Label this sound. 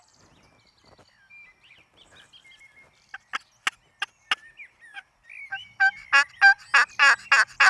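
turkey call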